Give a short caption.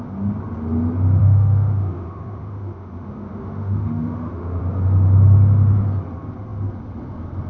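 A shuttle bus's engine and road noise heard from inside the cabin as it drives through city traffic.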